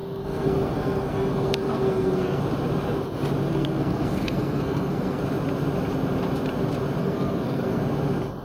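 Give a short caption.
Airbus A330-300 jet engines heard from inside the cabin while taxiing: a steady rush with a low hum and a higher held tone, dipping briefly a few times.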